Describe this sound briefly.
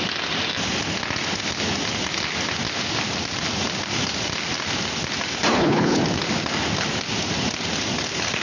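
A long Diwali firecracker string (ladi) burning on pavement, a dense unbroken crackle of small pops that sounds like heavy rain.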